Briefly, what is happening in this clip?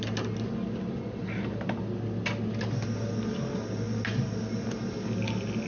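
Cafe work sounds: a few sharp clinks and clacks of dishes and utensils.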